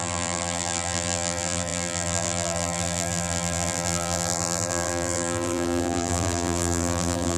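Diesel locomotive's multi-chime air horn sounding one long chord as the lead units approach and pass close by, over the heavy rumble of the diesel engines. The horn's pitch drops about six seconds in as the lead unit goes past.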